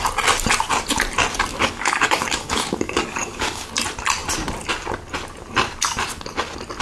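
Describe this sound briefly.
Close-miked chewing of spicy napa cabbage kimchi with rice and Spam: irregular wet crunches and bites throughout.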